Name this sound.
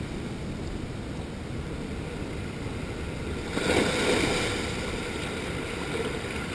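ocean waves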